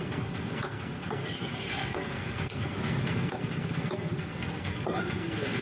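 Heavy steel cleaver chopping chicken meat and bone on a wooden stump block: about nine sharp chops, roughly one every second or less, over a steady background noise.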